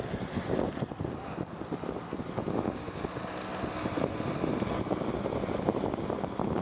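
Motorcycle engine running while riding along a dirt path, with wind rumbling on the microphone.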